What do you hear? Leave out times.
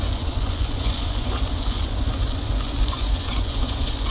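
Chicken and vegetables sizzling in a stainless steel pot while a utensil stirs them.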